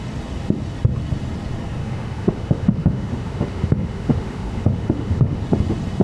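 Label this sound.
fireworks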